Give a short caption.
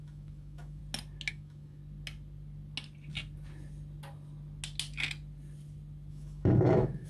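Metal spoon clicking and scraping against a glass jar as sauce is scooped out, a few scattered light clicks.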